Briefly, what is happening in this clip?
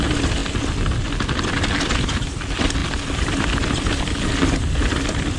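Mountain bike descending a rocky gravel trail: a continuous rush of tyres rolling over loose stones, with frequent knocks and rattles as the bike hits rocks and bumps.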